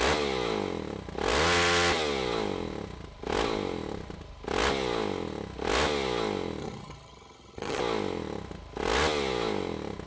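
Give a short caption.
Suzuki DR-Z400SM single-cylinder four-stroke engine being revved in short throttle blips while the bike stands still, each blip rising and falling in pitch.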